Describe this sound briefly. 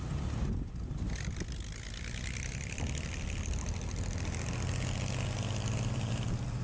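Wind buffeting the microphone of a moving vehicle over a steady road rumble, with an engine note swelling and climbing a few times as it accelerates.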